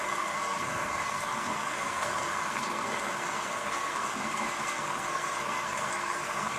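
Aquarium water running: a steady, even hiss of circulating water with a faint steady hum beneath it.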